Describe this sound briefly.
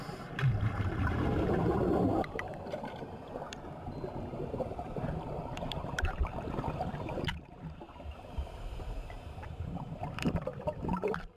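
Underwater scuba breathing.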